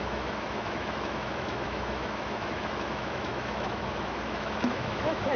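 A steady, even rushing noise, like running water or wind, with a low rumble beneath it. A woman's voice begins speaking near the end.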